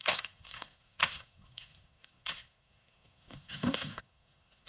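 Sticky gold foam slime with foam beads being pressed, squeezed and stretched by hand: irregular wet crackles and sticky squelches, with a longer run of crackling about three and a half seconds in. The stickiness, a sign that the slime needs more activator, can be heard as it pulls apart.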